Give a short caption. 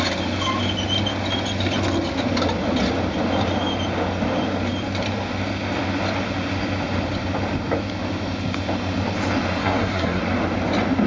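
Diesel engine of a Caterpillar excavator running with a steady low drone, with rock clattering and scraping as its bucket works through riprap.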